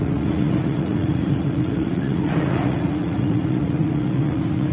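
Insect chirping steadily, likely a cricket: an even, rapid pulse of high chirps, about eight a second, with faint marker strokes on a whiteboard now and then.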